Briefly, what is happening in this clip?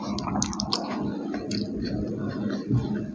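Close-up chewing and mouth smacking of people eating fried puri dipped in haleem, with scattered small wet clicks, over a faint steady hum.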